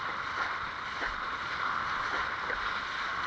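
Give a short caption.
Steady rush and spray of water along the hull of a Fanatic Ultra Cat windsurfing longboard sailing at speed.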